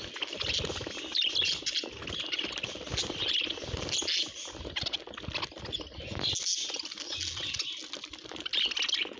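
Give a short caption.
A flock of budgerigars chattering: a busy, unbroken run of many short, high chirps overlapping one another.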